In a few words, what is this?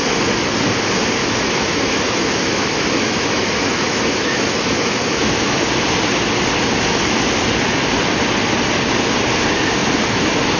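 paddle steamer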